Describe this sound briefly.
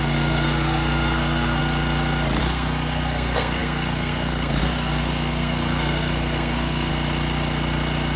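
Small gas engine of a hydraulic log splitter running steadily.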